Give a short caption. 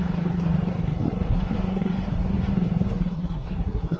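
Motorcycle engine running at a steady speed.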